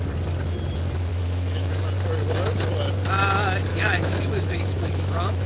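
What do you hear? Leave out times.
Race car's engine running steadily at low road speed, a constant low drone heard from inside the cabin.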